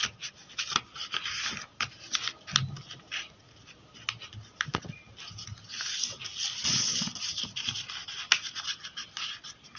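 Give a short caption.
Sheet of lined notebook paper being folded and creased by hand.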